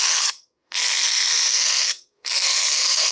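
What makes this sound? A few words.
aerosol can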